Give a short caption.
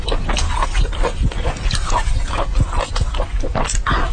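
Close-miked mouth sounds of eating braised pork: a dense run of wet smacks and chewing clicks.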